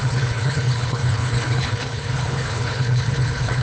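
Steady low drone of a jet's engines heard inside the cabin, with a couple of faint clicks.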